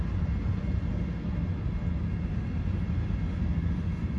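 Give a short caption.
Train cars rolling past a grade crossing: a steady low rumble of wheels on the rails, with a faint steady high tone over it.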